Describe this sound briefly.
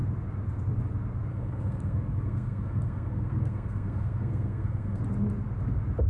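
Steady low hum with background hiss.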